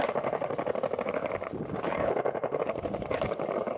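Skateboard set down on brick pavers, then its wheels rolling across them: a steady rumble with rapid clacking over the joints between the bricks.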